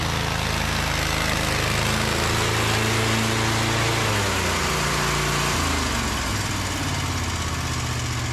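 Husqvarna V554 stand-on mower's engine running close by, its note sliding downward through the middle as the mower comes to a stop, then running steadily. The sound cuts off suddenly at the very end.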